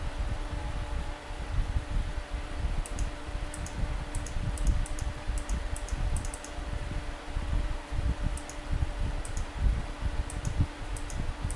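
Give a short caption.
Computer mouse clicking in scattered groups of quick clicks, the clicks that place the points of a line on screen, over a low rumble and a faint steady hum.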